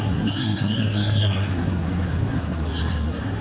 Wooded area, Reading University Campus, Reading, UK - Baby woodpeckers?
I have recently discovered a beautiful pocket of woodland at the fringes of the Harris Gardens in the grounds of Reading University and I wanted to go there to listen to the sounds of the birds who are all very busily chirruping away just now with their babies and their nests. I found a nice clearing, resonant with the songs of birds, but then became aware of something – amplified through my microphones – high up and high pitched in the trees. Luckily I was recording using Chris-Watson’s pro-tip to attach two omni-directional microphones to a coathanger. This gives you a lovely stereo impression of ambient sound, but it also means that when you hear a difficult-to-access sound that is high up, you can wedge your coathanger on a stick and poke it up to the source. That is what I did, standing in a clearing still and near to a tree, watched over by two anxious woodpeckers. I think this sound is what I heard – the sound of their babies in a nest inside the tree. Isn’t it amazing?